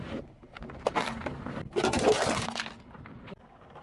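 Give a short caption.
A car's tyres rolling over small objects and crushing them. First there is a steady low rumble of the car moving.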